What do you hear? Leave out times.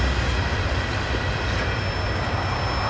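Freight train's tank cars rolling along the track, a steady low rumble of steel wheels on rails.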